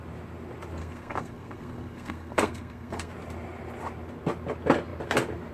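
Large cardboard toy-blaster box being handled and flipped over on a hard stone floor: scattered taps and knocks, thicker and louder in the second half.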